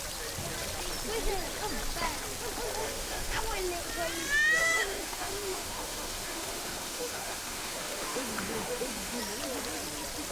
Perugia, Italia - the fountain few hours later
Perugia, Italy, 22 May 2014, ~18:00